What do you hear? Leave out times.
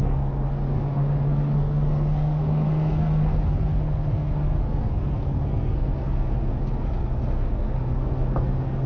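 Ferrari California's V8 driving at moderate speed with a steady low engine note and wind rushing past the open cockpit.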